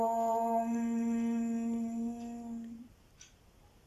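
A woman's voice chanting a long, steady 'Om' on one held note, closing into a hum a little under a second in and fading out about three seconds in.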